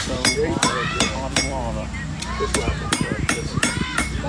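Blacksmith's hand hammer striking hot metal on an anvil while forging a trivet: a run of sharp blows about three a second, a short pause about two seconds in, then another run of blows.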